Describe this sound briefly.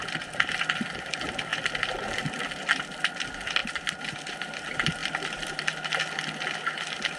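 Underwater ambience in a kelp-forest sea.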